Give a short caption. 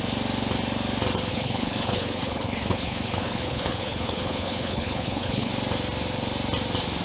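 Small garden-tractor engine of a 1963 Wheel Horse 633 running steadily.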